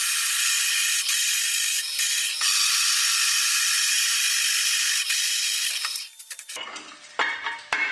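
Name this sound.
drill press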